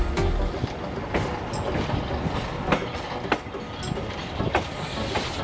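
Passenger train running along the track: a steady rumble and rush of air, with the wheels clacking over rail joints at uneven intervals, about one click every half-second to a second.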